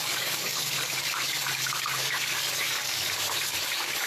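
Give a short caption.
Whole snakehead fish frying in hot oil in a wok: a steady sizzle dotted with small crackling pops of spattering oil.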